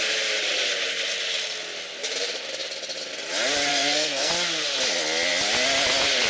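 Suzuki RM250 single-cylinder two-stroke motocross engine in a quad, running hard under throttle. It dips a little about one and a half seconds in, then revs up and down repeatedly, its pitch rising and falling with the throttle.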